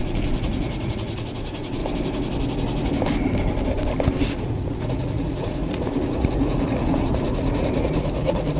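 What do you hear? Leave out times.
Coloured pencil shading on a paper page.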